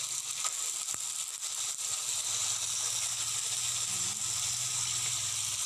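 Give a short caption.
Frying in hot oil in an iron kadai: a quieter sizzle of frying onions.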